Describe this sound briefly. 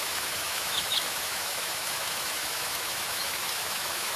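Waterfall rushing steadily, with brief high bird chirps now and then.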